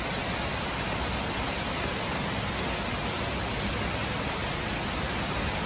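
Heavy rain falling steadily, an even wash of noise.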